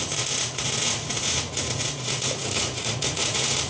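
MIG welding arc crackling steadily as a bead is laid on steel, a dense run of fast sputtering clicks over a steady low hum.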